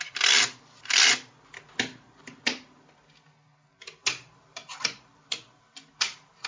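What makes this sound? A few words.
magnetic balls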